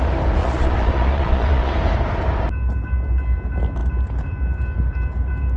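BNSF diesel freight train passing close with a steady rumble and rail noise. About two and a half seconds in this cuts to a quieter, steady multi-note chord typical of a train horn sounding at a distance, over a low rumble.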